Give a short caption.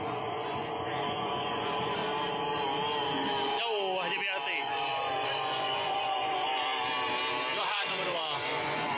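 Several 30 hp three-cylinder racing outboard engines running flat out, their pitch wavering as the boats race along the river.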